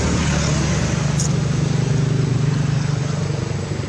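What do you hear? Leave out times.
Passing motor vehicles.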